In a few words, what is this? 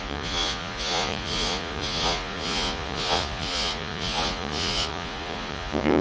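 wood scraping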